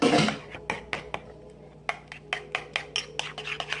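Metal spoon clinking and scraping against a ceramic bowl as a thick mixture is stirred, sharp irregular clicks several times a second. A brief loud rustle and knock in the first half second.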